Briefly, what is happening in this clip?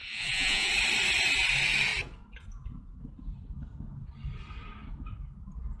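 A draw on a sub-ohm vape.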